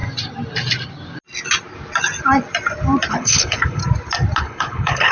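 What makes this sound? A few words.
cutlery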